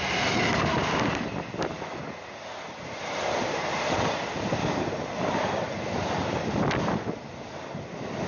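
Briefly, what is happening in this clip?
Class 66 diesel-electric freight locomotive.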